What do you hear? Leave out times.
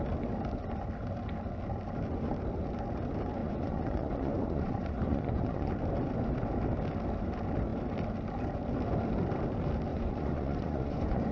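Steady wind rumble on the microphone of a camera riding along a path, mixed with the rolling noise of tyres on the gravel surface.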